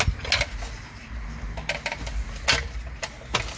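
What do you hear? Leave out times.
Scattered sharp plastic clicks and knocks from dashboard trim clips and wiring connectors being handled and pried loose.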